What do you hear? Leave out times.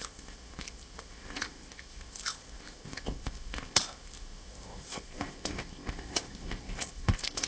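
Close-miked eating sounds of a person chewing glazed donut with whipped cream and blueberries: irregular wet smacks and sharp mouth clicks throughout.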